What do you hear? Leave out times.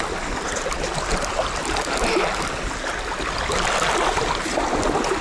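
Water lapping and trickling at the lake's edge, a steady wash with a few faint scattered clicks.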